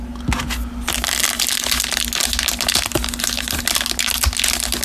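Plastic trading-card pack wrapper being handled and opened, crinkling and crackling in a dense run of sharp bursts that starts about a second in.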